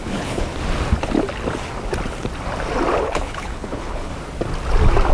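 Water sloshing and lapping around a small inflatable boat on the water, with a low rumble of wind on the microphone.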